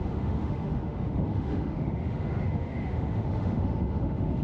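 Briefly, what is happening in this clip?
Wind buffeting the microphone on the open deck of a moving ferry, over the low rumble of the boat and the wash of choppy water, steady throughout.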